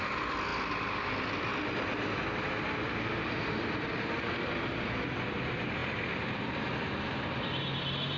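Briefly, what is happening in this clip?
Steady road traffic close by: engines of minibus taxis, cars and motorcycles passing on a busy street.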